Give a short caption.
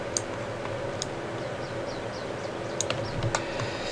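Scattered clicks of a computer mouse and keyboard, coming a few at a time with short gaps, over a faint steady background hum.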